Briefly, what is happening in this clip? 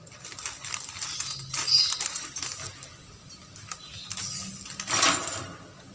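Holland lop rabbit moving about a wire cage at a clay pot bowl: a few sharp knocks with a string of short scratchy scrapes between them.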